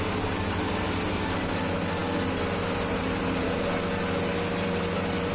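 A machine running steadily: an even hiss with a low hum under it.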